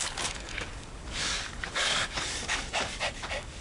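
A man panting hard: a run of quick, rough breaths.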